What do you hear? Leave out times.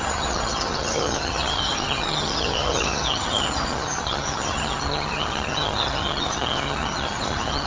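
Outdoor ambience of many small birds chirping and twittering without a break, over a steady background noise.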